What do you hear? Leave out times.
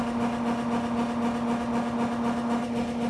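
Heavy diesel farm machinery running steadily.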